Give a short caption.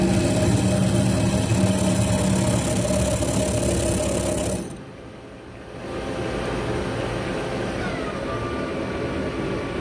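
Hafco AL-356V metal lathe running with its chuck spinning, a drill in the tailstock cutting into the turning workpiece.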